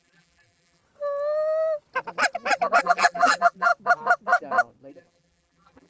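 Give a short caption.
Canada geese honking and clucking in dense runs of rapid calls, broken by short gaps.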